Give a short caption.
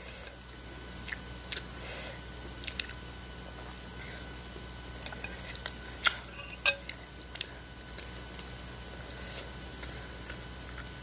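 Close-up eating sounds: chewing and lip smacking on chicken, with a metal spoon clinking and scraping on a ceramic plate.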